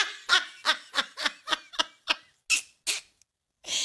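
A woman laughing hard: a quick run of about a dozen short bursts of laughter that stops a little after three seconds in.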